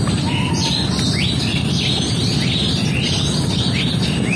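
Birds chirping: a string of short falling chirps, about two or three a second, over steady low outdoor background noise. One brief knock at the very start.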